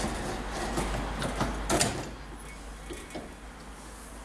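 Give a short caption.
Metal knocks and scraping as a four-carburettor bank is turned over and clamped in a bench vise, with the vise's sliding handle bar clanking.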